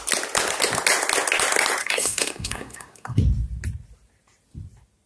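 A small audience applauding for about three seconds, then dying away, with a dull low sound about three seconds in.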